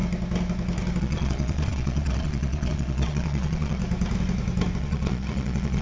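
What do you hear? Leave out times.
Harley-Davidson Road Glide's Milwaukee-Eight V-twin with a Wood Performance 22XD cam idling steadily on a true cold start, inside an enclosed trailer.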